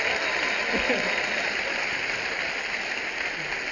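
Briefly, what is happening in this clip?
A live comedy audience applauding.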